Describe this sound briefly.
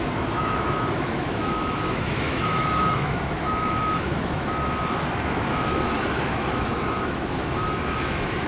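Jet engines of an American Airlines Airbus A320-family airliner landing and rolling out on the runway.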